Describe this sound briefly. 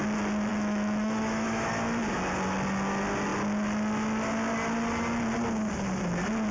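Renault Clio III Cup race car's 2.0-litre four-cylinder engine heard from inside the cabin, running hard at high, nearly steady revs. Its pitch dips briefly several times and climbs back.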